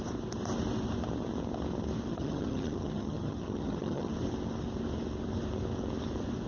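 Young kitten purring steadily while being petted, a soft continuous pulsing rumble.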